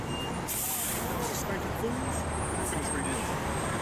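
City bus air brakes letting out a sharp hiss for about a second, starting a little under a second in, over steady traffic noise.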